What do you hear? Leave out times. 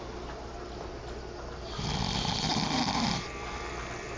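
A man snoring in his sleep.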